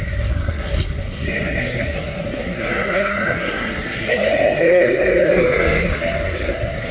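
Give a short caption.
A flock of sheep bleating, many overlapping calls throughout.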